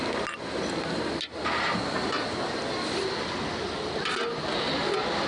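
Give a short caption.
Scattered clinks and knocks of a ladle, ceramic bowls and metal spoons against a large aluminium soup pot and its lid, over steady background noise.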